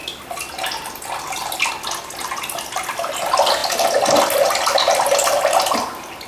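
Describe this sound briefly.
Coconut water running out of a freshly cracked coconut into a bowl.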